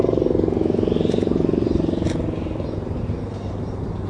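Stunt kite's sail fluttering in a fast buzzing drone as it sweeps low overhead, loudest at first and fading as the kite moves away.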